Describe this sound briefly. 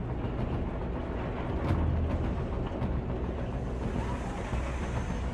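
Roller coaster train running fast along its steel track: a steady low rumble with rushing wind and occasional knocks.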